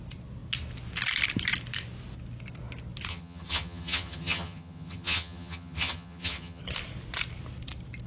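Plastic pieces of a Calvin's Puzzle 3x3x5 cuboid clicking and knocking together as the puzzle is put back together by hand: a string of sharp clicks, busiest about a second in.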